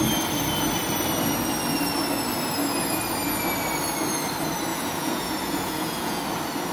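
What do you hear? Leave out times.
Siemens front-loading washing machine in its spin cycle.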